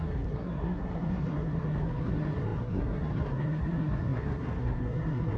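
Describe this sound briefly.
Motorcycle engine running steadily while riding along at a constant pace, with road and wind noise. A brief louder rush of noise comes late on.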